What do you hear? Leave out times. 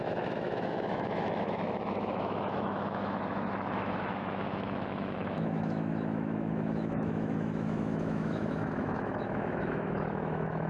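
Attack helicopters in flight: steady turbine and rotor noise.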